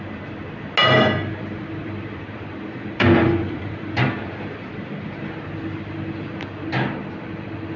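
Stainless-steel pot and mesh strainer clanking against a steel sink while boiled potatoes are drained: four sharp metallic knocks, the first ringing on, over a steady low hum.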